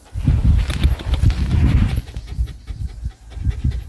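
Dog panting quickly, about four or five breaths a second, loudest in the first two seconds and then quieter.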